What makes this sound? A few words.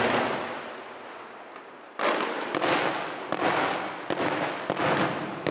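fireworks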